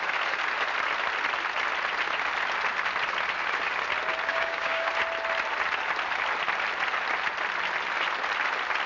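Theatre audience applauding steadily in a prolonged ovation at the end of a dance performance. One brief held call from the crowd rises above the clapping about four seconds in.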